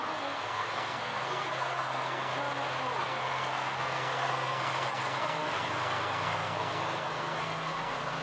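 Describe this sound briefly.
Two-car JR West KiHa 120 diesel railcar pulling away from a platform: steady engine drone with low tones, growing louder with wheel and rail noise as the cars pass close by. It fades as the train draws away.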